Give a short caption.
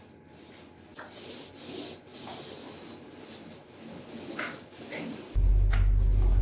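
Paint roller loaded with ceiling paint being rolled back and forth across a ceiling: a hissing, rubbing noise that swells and dips with each stroke.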